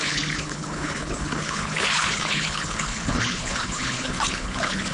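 Small waves lapping and splashing softly at a pebbly lochside shore, over a steady low hum.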